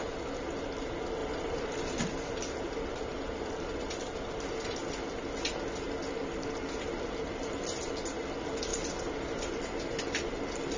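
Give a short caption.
Meat buns (baozi) frying in hot oil.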